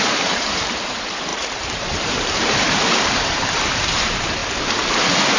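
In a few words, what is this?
waves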